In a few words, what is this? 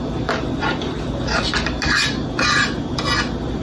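fork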